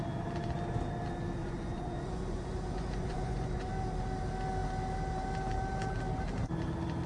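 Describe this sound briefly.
A loaded concrete mixer truck's diesel engine pulls the truck along the road over a heavy low rumble.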